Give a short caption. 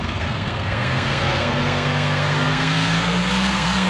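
No-prep drag racing cars' engines at full throttle making a pass down the strip: a loud, continuous blare whose pitch climbs and wavers, with a couple of brief dips.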